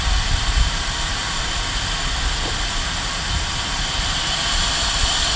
Hissing with some wind. Zoom H1. Binckhorst project page.
The Hague Center, The Netherlands, 24 March 2013